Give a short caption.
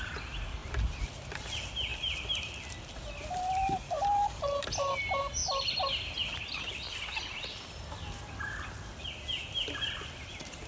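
Birds calling throughout.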